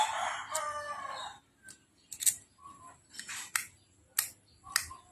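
Key being worked into a motorcycle ignition switch lock: a handful of short, sharp clicks spread over a few seconds. A long animal call sounds over the first second and a half.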